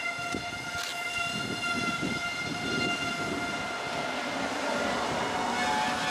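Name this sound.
train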